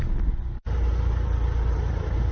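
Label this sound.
engine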